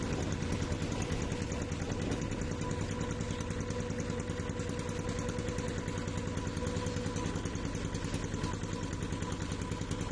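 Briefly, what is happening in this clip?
Wooden river boat's engine running at a steady speed while the boat is under way, an even hum.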